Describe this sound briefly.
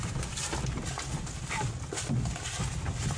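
Footsteps along a wooded trail with the rustle and knock of a canoe carried overhead on the shoulders.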